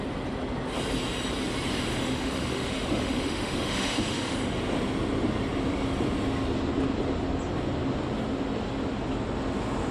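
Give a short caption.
Great Southern passenger train crossing a curved viaduct.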